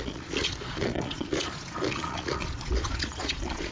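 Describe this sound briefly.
Close-up eating sounds: chewing and mouth smacks, with wet squishing and clicks from hands mixing rice with daal on metal plates, in irregular short snaps.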